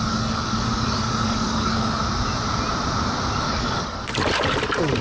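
Steady drone of a Brood X periodical cicada chorus; about three and a half seconds in, a loud burst of splashing lasting about a second as a bluegill flaps and throws water.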